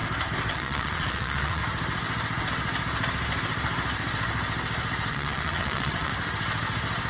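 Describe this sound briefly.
Engine of a towable concrete mixer running steadily under an even load.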